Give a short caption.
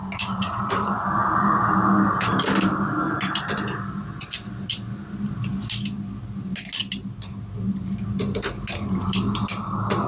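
Utility knife blade cutting into a bar of soap: a run of sharp crackling clicks as pieces snap away, with stretches of a softer scraping shave in between.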